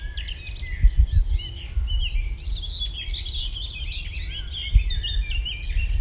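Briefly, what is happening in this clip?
Dawn chorus: many songbirds singing at once, with quick overlapping notes throughout.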